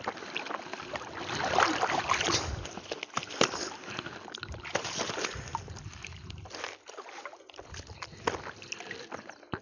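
Irregular splashing and trickling of water as a wet nylon gill net is hauled by hand out of the lake over the side of a small boat, with small knocks from the handling.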